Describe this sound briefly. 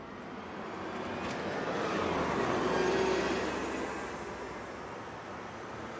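Road traffic on a busy multi-lane city street: cars driving past one after another.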